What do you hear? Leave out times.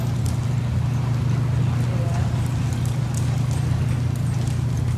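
A horse trotting on soft arena dirt, its hoofbeats faint, over a steady low hum.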